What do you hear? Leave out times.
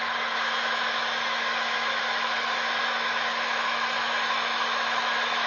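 Handheld hair dryer running steadily: a rush of air over a steady motor hum. It is being test-run and still blows air that is not very hot, which the repairer puts down most likely to broken heating elements.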